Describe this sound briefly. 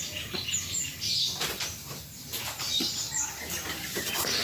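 Small birds chirping over and over, faint short high chirps, with a few light knocks mixed in.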